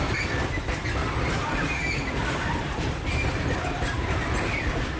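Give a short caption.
Container freight train's wagons rolling past on the rails: a steady noise of wheels running over the track, broken by a few brief high-pitched wheel squeals.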